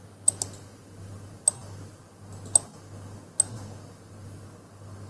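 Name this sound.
computer mouse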